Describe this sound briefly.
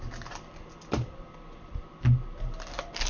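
A few light clicks and taps of cards and packs being handled.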